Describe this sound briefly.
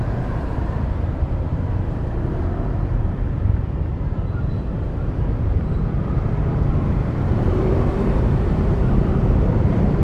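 Street traffic of motorbikes and scooters heard from among the traffic while moving along the road, with a steady low rumble.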